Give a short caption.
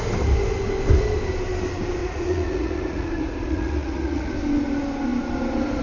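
Seibu 2000 series electric train running, heard from inside the car: the traction motor whine falls steadily in pitch as the train slows, over the rumble of the wheels.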